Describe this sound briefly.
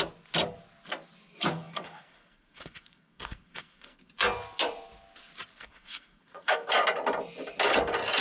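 Metal clanking and ratcheting with knocks of wood, in irregular bursts separated by short pauses: the portable sawmill's log clamp and dogs being worked to secure a big red oak log on the bed.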